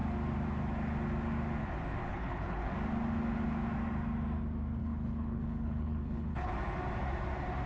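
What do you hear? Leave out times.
Kenworth K200 cabover's Cummins diesel engine heard from inside the cab while driving, a steady drone whose pitch steps up and down several times, over road noise.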